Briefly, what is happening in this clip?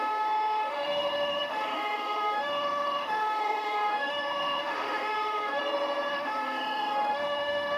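German two-tone fire engine siren sounding from a model fire truck, alternating evenly between a high and a low pitch.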